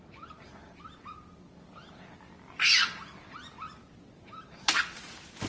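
A series of short rising animal calls, several a second, with two loud rustling noise bursts about two and a half and four and a half seconds in.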